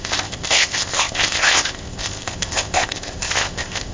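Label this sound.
card pack wrapper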